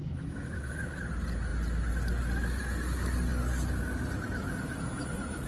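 Element Enduro Sendero RC crawler truck driving, its electric motor and geartrain whining steadily over a low rumble from the tires on dirt and grass, a little louder about two seconds in.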